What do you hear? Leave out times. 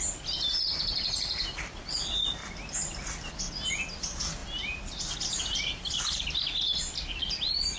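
Several songbirds singing and calling together, quiet: many short chirps and whistles overlapping.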